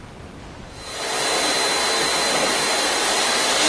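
About a second of near-quiet, then the steady whirring hiss of an oscillating multi-tool running. Near the end it takes on a steady buzzing tone as the blade starts cutting into the cured fibreglass.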